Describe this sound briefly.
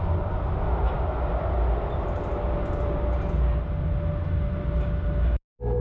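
Train running with a steady low rumble and a steady whine.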